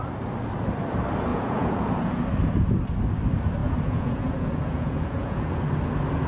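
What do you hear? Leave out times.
City street traffic: vehicle engines running with a steady low hum over road noise.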